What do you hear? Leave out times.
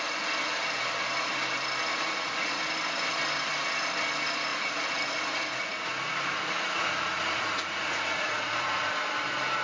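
Circa-1948 Gorton 8-1/2D milling machine running steadily, its cutter milling an aluminum casting: a continuous cutting hiss over several held tones from the spindle drive.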